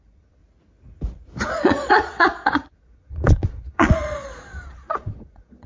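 A person laughing in short bursts, about four a second. Then a sharp knock as the Bengal cat swats at the phone, followed by a longer voice sound that falls in pitch.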